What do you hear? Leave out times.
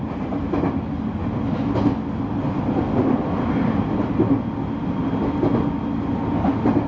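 JR East 209 series 2100-subseries electric train running between stations: a steady rumble of wheels on rail, with occasional clicks as the wheels pass over rail joints.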